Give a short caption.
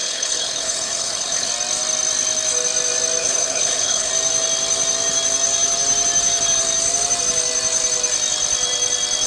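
Thrall DHD-58 petrol rotary hammer drill, its 32.6 cc single-cylinder two-stroke engine running at high speed as the spiral bit drills into rock.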